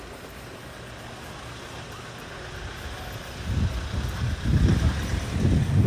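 City street traffic noise, steady and moderate at first, then a loud, uneven low rumble from about three and a half seconds in.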